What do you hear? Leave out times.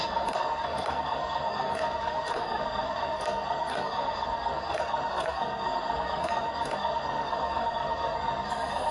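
A remote-control metal tracked loader, modelled on a 953 track loader, running.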